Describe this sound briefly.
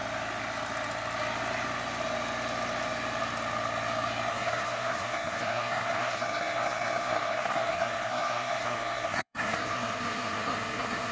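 Zetor 6911 tractor's four-cylinder diesel engine running steadily under load as it pulls a loaded manure trailer through mud.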